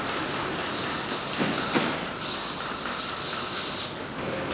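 Steady shoe-factory machinery noise, with a loud hiss that starts about a second in and cuts off about four seconds in.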